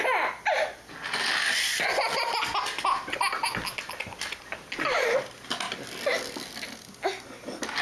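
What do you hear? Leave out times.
A toddler laughing hard in repeated fits of belly laughter, with short pauses between them.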